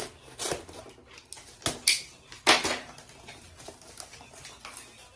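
Objects from an opened parcel being handled: about five light knocks, clinks and rustles, the loudest about two and a half seconds in.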